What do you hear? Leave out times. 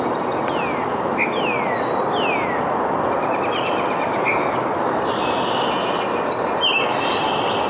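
Several songbirds chirping and singing, many short calls, sweeps and trills overlapping.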